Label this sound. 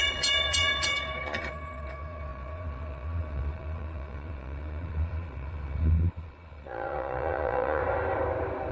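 crossing bell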